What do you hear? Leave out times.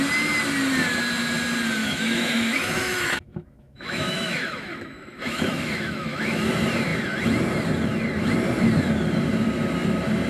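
Cordless drill boring through a round backing plate for a thru-hull.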